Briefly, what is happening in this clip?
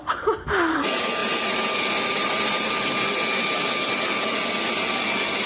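First, a run of short voice-like calls sliding in pitch.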